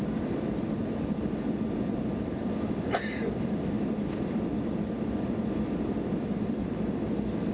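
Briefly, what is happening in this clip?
Airbus A320 cabin noise heard from a window seat over the wing: steady engine and airflow noise with a low hum on final approach.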